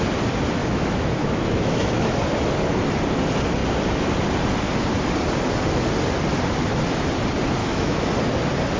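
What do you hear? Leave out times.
Stormy ocean with heavy waves and high wind: a steady, deep rushing noise that swells slightly now and then, with no single wave breaks standing out.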